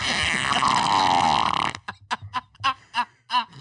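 A man's long, raspy, buzzing noise, lasting about two seconds and likened to a blown raspberry, followed by short, choppy bursts of laughter.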